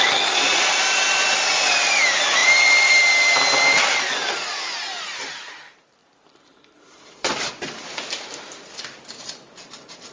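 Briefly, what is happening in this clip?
Bosch hammer drill turning a 65 mm core bit into a concrete screed floor: it runs with a whine that dips in pitch.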